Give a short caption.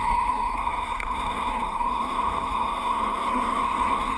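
Yamaha R6 sport bike's inline-four engine running hard around a race track, its pitch rising and falling with throttle and gear changes.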